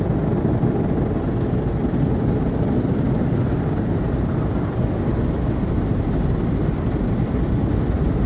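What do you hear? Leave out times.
Automatic car wash heard from inside the car's cabin: rotating brushes scrubbing over the windshield and water spraying on the body, a loud, steady rumble. The rumble is muffled by the closed car.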